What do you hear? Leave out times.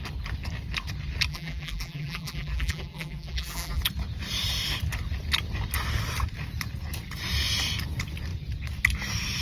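Close chewing and crunching of raw shrimp and raw cabbage leaves by two people: a dense, irregular run of crisp crunches and small wet clicks, with several louder crunches.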